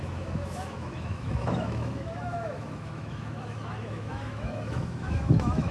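Indistinct voices of people talking over the steady low hum of an engine running, with a louder low rumble near the end.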